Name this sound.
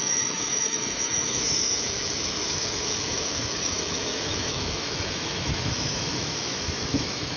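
monorail train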